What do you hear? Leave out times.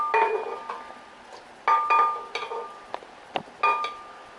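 Glass blender jar knocked and clinking as roasted tomatoes are dropped into it from a plate: about half a dozen knocks, each leaving a short ringing tone in the glass.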